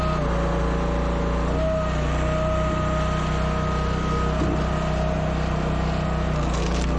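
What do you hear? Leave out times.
TimberWolf Alpha 6 hydraulic log splitter running steadily, its engine and pump tone dipping in pitch now and then as the ram takes up load.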